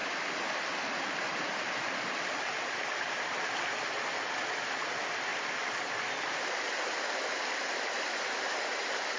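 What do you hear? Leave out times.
A rocky mountain brook running over stones and small cascades: a steady rush of water.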